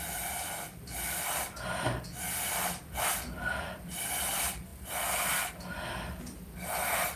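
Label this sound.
blowing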